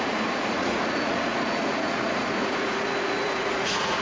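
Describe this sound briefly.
CNC steel-sheet leveling and cut-to-length line running, a steady mechanical hum and hiss as sheet feeds through the roller leveler.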